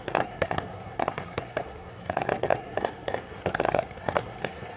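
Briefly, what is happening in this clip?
Aerial fireworks bursting.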